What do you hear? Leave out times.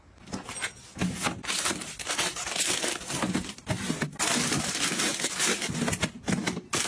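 Cardboard boxes being handled and packed into a plastic freezer drawer: dense rustling, scraping and light knocking.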